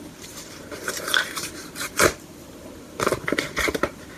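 A small cardboard package being opened by hand: two sharp snaps, the louder about two seconds in, then a run of crinkling and tearing of card and paper.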